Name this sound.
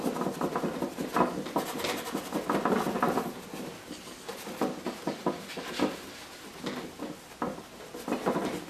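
paintbrush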